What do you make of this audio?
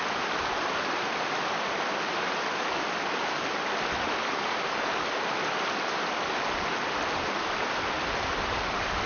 Soundscapes > Nature
WATRFall Urban Creek morning after rain
Urban creek flowing over rocks after a night of rain. Creek flowing to the left, mic pointed across and around 30 degrees to the left. It was a windy day so applied a HP Eq in iZotopeRX to remove noise and wind.